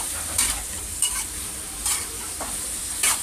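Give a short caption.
Snails in their shells being stir-fried in a stainless steel wok over a steady sizzle. The spatula scrapes the wok and strikes it in irregular sharp clicks.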